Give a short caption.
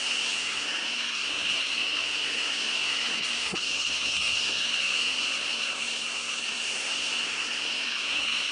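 Hellenic Air Force F-16 Block 52+ jet engine running at ground idle close by.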